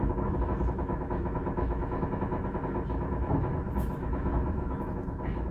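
Diesel train moving slowly out of a station, heard from the rear carriage: a steady engine drone over a low rumble.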